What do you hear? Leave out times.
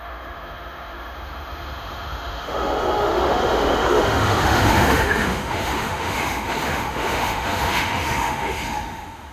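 High-speed passenger train passing through.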